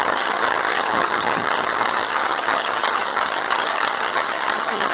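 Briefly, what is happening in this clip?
Audience applauding steadily: many hands clapping, sustained without letting up.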